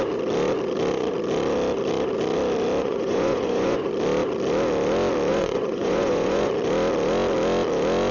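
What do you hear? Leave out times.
Miniature 78cc DOHC V8 gasoline engine running.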